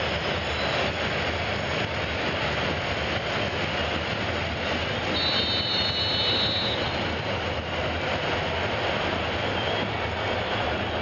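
Loud, steady stadium crowd noise with a heavy low rumble. A high whistle sounds about five seconds in and lasts over a second.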